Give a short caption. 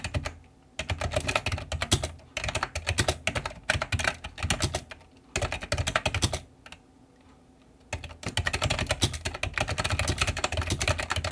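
Fast typing on an iMAGiC G Keyboard II Echo plunger-switch keyboard.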